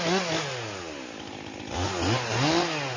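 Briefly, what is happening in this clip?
Stihl MS 400 C two-stroke chainsaw bucking firewood.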